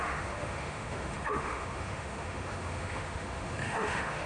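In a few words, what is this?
dog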